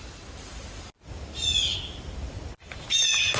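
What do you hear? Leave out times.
Wild songbird calls: a few high, falling chirps repeated several times over a quiet woodland background.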